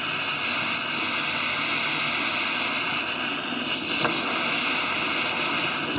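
Hand-held butane jet torch burning with a steady hiss, its blue flame played against a packed snowball. A couple of faint ticks come about four and six seconds in.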